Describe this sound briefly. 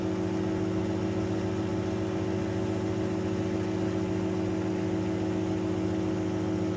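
The Rotax 582 two-stroke engine and propeller of a Spectrum Beaver ultralight droning steadily in cruise flight, heard from on board.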